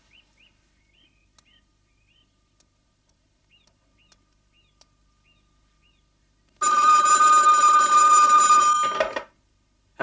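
A telephone ringing: one long, steady ring lasting about two and a half seconds, starting about six and a half seconds in.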